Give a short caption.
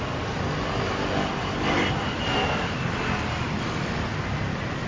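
Steady low engine rumble of motor vehicles.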